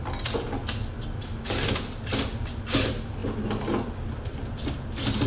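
Cordless drill driving screws into a steel outlet box cover in repeated short spurts, its motor whine rising at the start of each.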